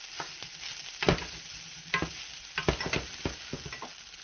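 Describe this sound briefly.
Shrimp and vegetable fried rice sizzling in a frying pan while a wooden spatula stirs it, with frequent irregular scrapes and taps of the spatula over a steady sizzle.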